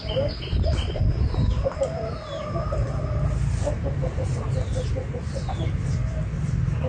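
A hen clucking in a quick run of short repeated notes, with a few low thumps about a second in.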